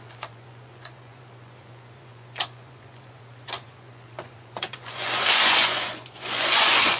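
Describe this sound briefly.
Light metal clicks of a hand transfer tool and latch needles on a knitting machine's needle bed as stitches are moved between the main bed and the ribber.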